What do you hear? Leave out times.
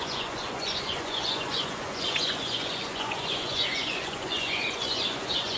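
A dense, steady background of many small birds chirping, rapid short high notes running on without a break, over a faint outdoor hiss.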